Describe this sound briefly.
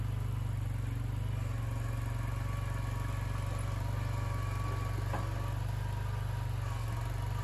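Boxer 427 mini skid steer's engine running steadily, fitted with a new muffler.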